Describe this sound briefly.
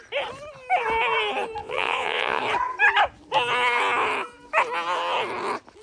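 Belgian Malinois puppies yelping and whining over and over, short wavering high-pitched calls in quick succession, as they play-bite and tug at clothing.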